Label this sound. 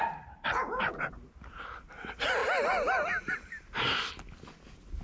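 dog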